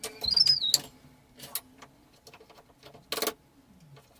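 Wooden blocks and a clamp knocked against the mitre saw's table and fence while a stop block is set up: a cluster of sharp clacks with a brief high squeak in the first second, then a single knock about three and a half seconds in.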